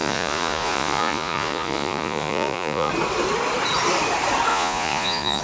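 Steady rumble of a boat's engine and its churning wake. A few short, high gull calls come through faintly about three and a half and five seconds in.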